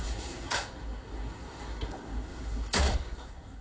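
A trailer's entry door being opened and closed: a latch click a little under a second in, then a louder knock as the door shuts about three seconds in, over a low rumble of strong wind outside.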